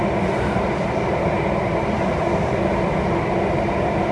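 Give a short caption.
Alstom Metropolis C830C metro train running through a tunnel, heard from inside the car: a steady rumble of wheels and running gear with a steady hum of several held tones from the traction equipment.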